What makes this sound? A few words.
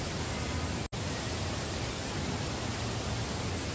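waterfall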